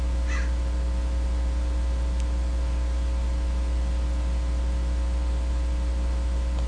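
Steady low electrical hum throughout. Over it, a plastic modelling tool is drawn through soft Play-Doh on a tabletop: a faint scrape about half a second in and two small clicks near the end.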